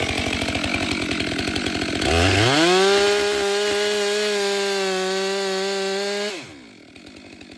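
Two-stroke chainsaw idling, then opened up to full throttle about two seconds in and held high for about four seconds as it cuts into a felled log, then dropped back to idle.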